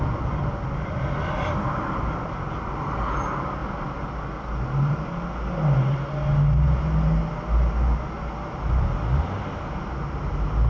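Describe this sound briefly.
Car engine and tyre noise heard from inside the cabin through a dashcam: a steady low rumble that swells a few times as the car drives in traffic.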